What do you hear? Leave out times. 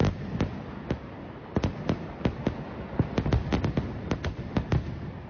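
Aerial fireworks display: shells bursting in rapid, sharp bangs and crackles over a continuous rumble.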